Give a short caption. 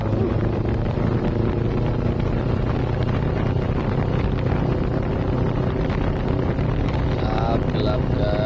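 Kawasaki Ninja 250's carburetted parallel-twin engine running at a steady pace while riding, with wind rushing over the handlebar-mounted microphone.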